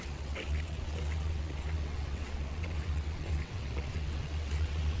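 Outdoor city street ambience: a steady deep rumble with a faint hiss above it and a few soft, scattered ticks.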